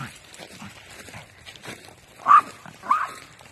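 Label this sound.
dog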